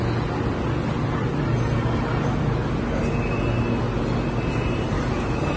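Shanghai Metro Line 6 train standing at the platform with its doors open, giving a steady low hum and an even rush of noise.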